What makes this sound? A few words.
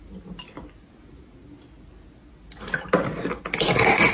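plastic bottle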